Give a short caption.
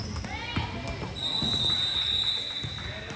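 A basketball being dribbled and bouncing on a gym floor during play, with repeated short knocks. Players' and spectators' voices carry underneath.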